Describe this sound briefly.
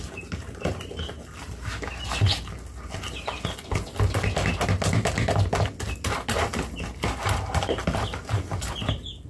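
A metal fork stirring thick pancake batter in a plastic tub: quick irregular clicks and wet scraping, in runs broken by short pauses.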